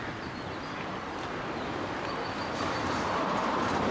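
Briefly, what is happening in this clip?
Town street ambience with traffic noise.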